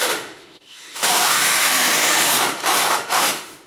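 Cordless drill running in bursts into wooden wall framing: a short burst, then a run of about a second and a half, two quick blips, and another long run near the end.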